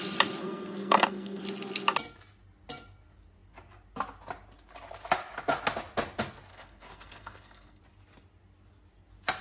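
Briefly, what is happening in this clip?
Ice cubes clinking and knocking into a glass as they are popped out of a plastic ice tray, with scattered clicks and taps of the tray and glass on the counter.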